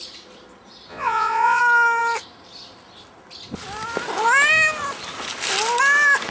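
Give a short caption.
Black domestic cat up in a tree it won't climb down from, meowing over and over.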